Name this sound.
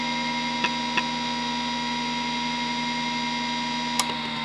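hard drive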